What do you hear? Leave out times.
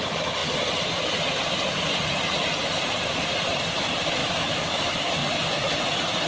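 Water pouring over a low concrete weir, a steady rushing with no change.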